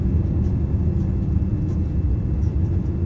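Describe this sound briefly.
Boeing 787-9 cabin noise on short final: a steady, loud low rumble of airflow and engines, with the landing gear and flaps extended.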